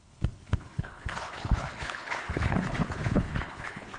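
Audience applauding: a few separate claps at first, filling into steady clapping after about a second.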